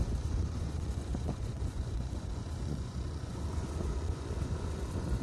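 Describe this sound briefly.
Wind buffeting the microphone of a moving motor scooter, a steady low rumble with the scooter's engine and tyre noise running underneath.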